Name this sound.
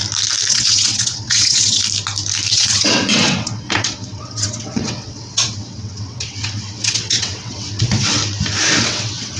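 candy wrapper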